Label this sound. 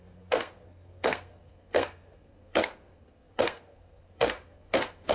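airsoft pistol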